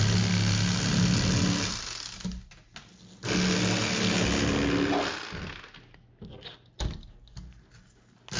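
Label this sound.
electric fillet knife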